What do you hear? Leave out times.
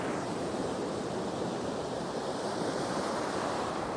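Ocean surf breaking and washing up the sand at the shoreline, with wind on the microphone.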